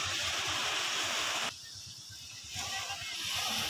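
Surf washing onto a sandy beach: a steady hiss of small breaking waves that swells and then cuts off abruptly under halfway through. It builds back up again about a second later.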